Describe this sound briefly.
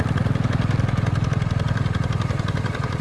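Single-cylinder diesel engine of a ZT 155 two-wheel walking tractor running under load, a fast, steady chugging from its exhaust.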